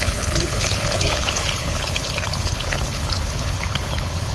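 Sliced onions frying in hot oil in a cooking pot, a steady sizzle full of small crackles.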